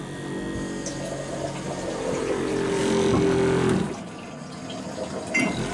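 Boat's electric fresh-water pump with brushed motor running and humming steadily while it primes, freshly rebuilt and not yet delivering water. The hum grows louder, drops off about three and a half seconds in, and a short click comes near the end.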